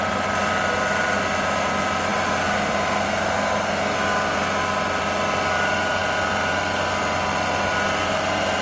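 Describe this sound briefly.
Engine of a Layton Remote-Trax tracked mobile-home mover running steadily under load as it pushes a manufactured home into place.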